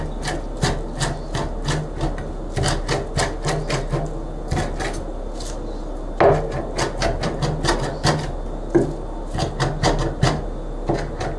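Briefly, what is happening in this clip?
Mezzaluna rocking back and forth through a pile of leafy herbs on a concave chopping board.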